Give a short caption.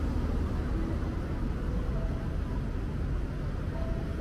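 Street traffic.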